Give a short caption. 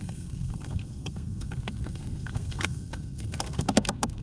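Wind rumbling on the microphone on a kayak at sea, with a steady scatter of small sharp clicks and knocks from fishing tackle and a Sabiki rig being handled by hand.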